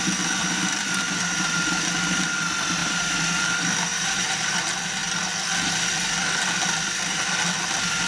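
KitchenAid KFP1333 13-cup food processor running steadily on high, a motor hum with a steady whine, as its dough blade kneads bread dough that is gathering into a ball.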